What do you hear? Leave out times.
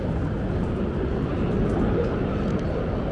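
Steady low rumble of a busy indoor exhibition hall: a dense wash of background noise with no single distinct event.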